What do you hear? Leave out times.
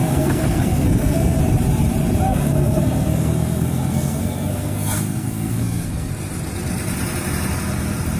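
Diesel engine of a Mitsubishi Fuso truck towing a trailer, running under load as it drives slowly through a tight bend.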